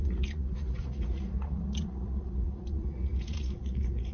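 A person biting into and chewing a soft bulgogi beef taco with lettuce, close to the microphone: scattered faint wet mouth clicks over a low steady hum.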